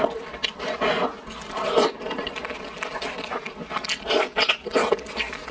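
Close-miked eating sounds of cooked chicken: irregular wet chewing and biting of the meat, mixed with the soft tearing of meat and skin pulled apart by gloved hands.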